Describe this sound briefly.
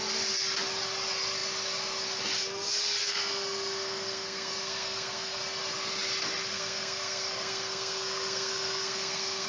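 Vacuum cleaner running steadily, its hose nozzle sucking dust out of the inside of a desktop PC case.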